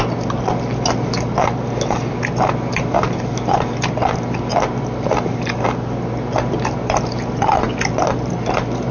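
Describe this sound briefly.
Close-miked chewing of sliced horned turban sea snail meat.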